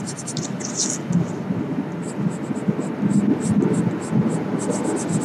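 Graphite pencil scratching on paper in quick back-and-forth shading strokes, about nine a second, faint. The strokes break off about half a second in, come sparser in the middle, and turn rapid again near the end.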